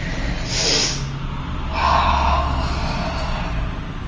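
A woman breathing audibly during a yoga flow: a short, sharp breath about a second in, then a longer, slower breath.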